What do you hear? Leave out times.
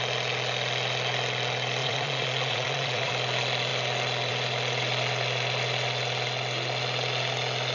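International tractor's diesel engine running steadily under heavy load while pulling a brake sled, holding one constant pitch throughout.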